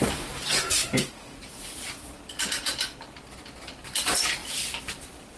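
Clicks and creaks of a desk chair as a person gets up, then scattered knocks and rustles as he moves about the room and handles things, with a louder rustle a little after four seconds.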